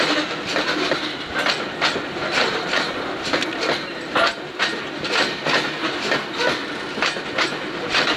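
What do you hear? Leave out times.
Freight train of covered box wagons rolling past slowly, its wheels clicking over the rail joints in a steady run of clicks over a continuous rolling rumble.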